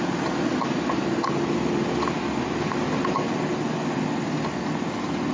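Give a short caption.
Refrigerant hoses being purged of air at a manifold gauge set.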